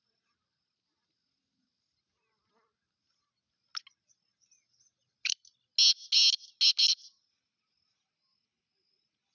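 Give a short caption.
Black francolin (kala teetar) calling.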